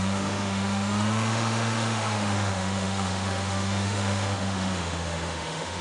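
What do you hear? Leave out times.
Diesel pickup truck engine revving hard under load in deep mud, its note rising and falling over and over as the wheels spin.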